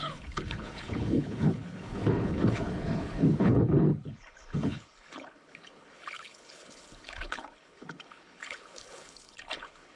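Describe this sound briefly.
A canoe moving on the water.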